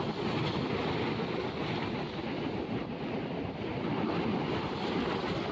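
Sea surf breaking and washing in among the rocks of a jetty: a steady rushing noise that swells and eases with the waves.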